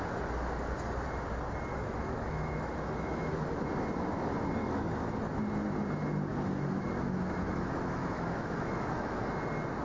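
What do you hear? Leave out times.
Engine of a truck-mounted aerial platform (manlift) running steadily while it drives the boom hydraulics.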